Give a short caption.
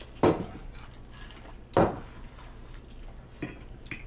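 Cutlery clinking and scraping on plates.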